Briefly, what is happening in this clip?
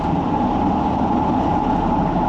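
Steady road noise from a car being driven: engine and tyres droning evenly, with a constant mid-pitched hum and no sudden sounds.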